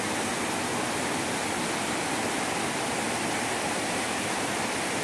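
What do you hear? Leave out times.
Waterfall, white water cascading over tiers of rock ledges in a loud, steady rush.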